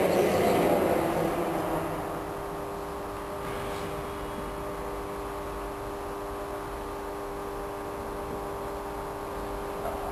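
A steady hum with one held tone and fainter overtones, after a louder sound fades away over the first two seconds; a faint click about four seconds in.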